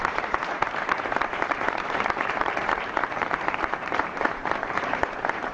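An audience applauding: many hands clapping in a steady, continuous run.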